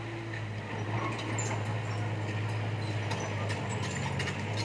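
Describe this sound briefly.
Heavy diesel construction machinery running steadily with a low engine drone, with scattered metallic clinks and knocks over it.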